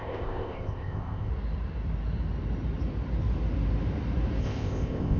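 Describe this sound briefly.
Norfolk Southern freight train.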